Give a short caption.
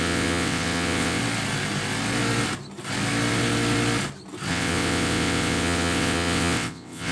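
Industrial lockstitch sewing machine running in five bursts, stopping briefly between them.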